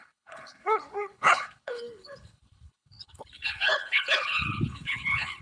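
Several dogs barking and yelping excitedly: a few short barks early, then a dense run of overlapping barks and yips from about three and a half seconds in.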